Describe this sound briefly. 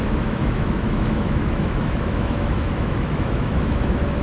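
Steady low rumble of city traffic with a constant low mechanical hum.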